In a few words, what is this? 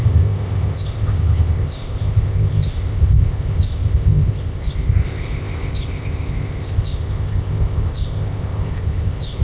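animal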